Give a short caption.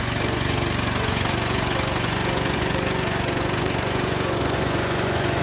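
Pressure washer running steadily: a motor's drone under the hiss of the high-pressure spray hitting a sheet-metal slasher deck.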